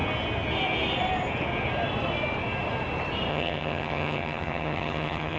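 Steady rumble of a passenger train moving slowly along the tracks, with people's voices mixed in.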